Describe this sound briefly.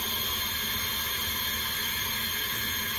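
Compressed air hissing steadily and loudly from an EF63 electric locomotive's air brake valve in the cab: brake-pipe air venting for a service brake application.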